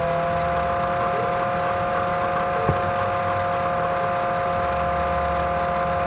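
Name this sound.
machine hum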